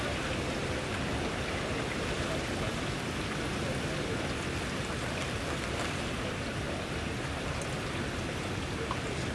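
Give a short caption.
Steady hiss of hurricane rain and wind.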